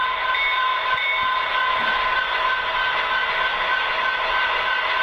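Soundtraxx Tsunami 1 sound decoder in an HO-scale Athearn Genesis SD70 playing its locomotive bell, ringing steadily at about three strikes a second through the model's small speaker, over the decoder's steady diesel engine sound. The bell is on F3.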